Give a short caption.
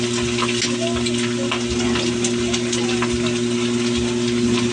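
Pork belly slices deep-frying in hot oil in a wok, a steady sizzle with scattered sharp pops and crackles, not violent spattering. Metal tongs click against the wok's wire draining rack as the cooked pieces are lifted out of the oil.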